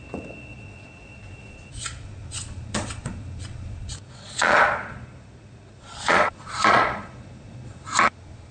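Kitchen knife cutting through a beetroot onto a bamboo cutting board: a run of knocks, a few light and then four louder ones. Near the end there is a softer knock with a brief ring as the pieces are set into a glass bowl of water.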